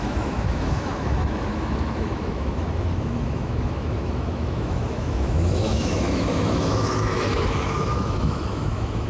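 City street traffic: a steady low rumble, with one vehicle passing by, its noise swelling and fading about six to eight seconds in.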